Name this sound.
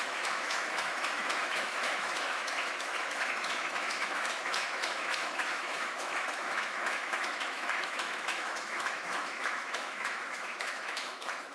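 audience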